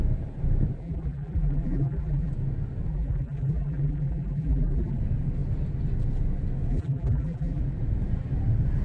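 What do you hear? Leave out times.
Street traffic in a slow-moving jam: a steady low rumble of car and motorcycle engines, with motorcycles passing close by.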